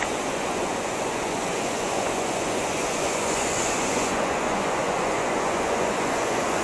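Steady rush of a waterfall, an even, unbroken hiss of falling water.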